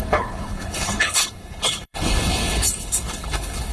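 Light metallic clinks and taps from handling an AC condenser and its aluminium refrigerant pipe fittings, over a steady low rumble. The sound drops out for an instant about halfway through.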